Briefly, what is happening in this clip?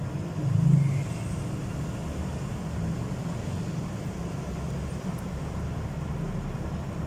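Steady low rumble.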